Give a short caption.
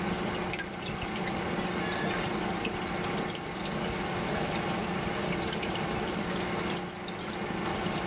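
Saltwater reef aquarium's circulating water running steadily, with a pump's steady hum underneath.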